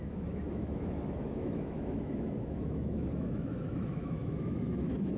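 Steady low rumble of outdoor background noise, growing a little louder near the end.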